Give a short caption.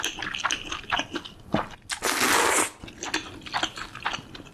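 Close-miked eating sounds.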